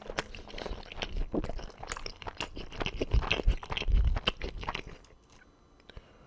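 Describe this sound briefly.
A mouthful of sushi roll chewed close to a microphone.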